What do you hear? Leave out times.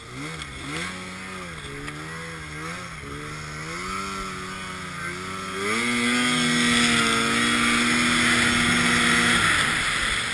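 Arctic Cat M1000 snowmobile's two-stroke twin engine under way, its pitch rising and falling with the throttle.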